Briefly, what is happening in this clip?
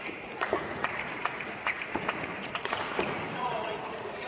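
Badminton doubles rally: sharp racket hits on the shuttlecock and shoes squeaking on the court floor, over spectators' voices.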